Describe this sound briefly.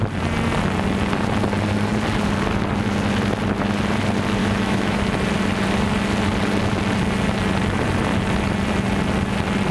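Quadcopter drone's electric motors and propellers running in flight, heard close from the camera mounted on the drone: a loud, steady hum that shifts slightly in pitch now and then, with wind rushing over the microphone.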